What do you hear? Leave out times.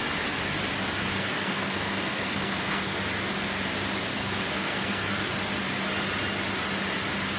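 Bottling line machinery running: an even, steady machine noise with a constant low hum, from a bottle overturn sterilizer and its bottle conveyors.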